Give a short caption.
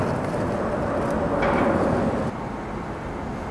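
An elevated train rumbles past overhead with a steady whining tone.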